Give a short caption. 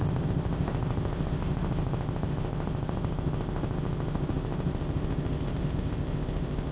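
Helicopter in flight: steady loud engine and rotor noise with a strong constant low hum.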